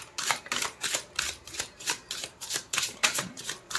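A deck of tarot cards being shuffled by hand: a quick run of short card slaps and flicks, about three to four a second.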